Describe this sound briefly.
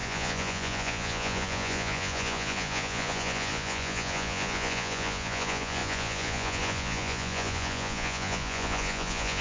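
Steady rain, with single drops dripping onto broad leaves.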